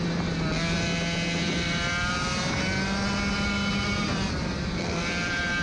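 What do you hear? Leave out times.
Racing kart engine at full pace, heard from the kart.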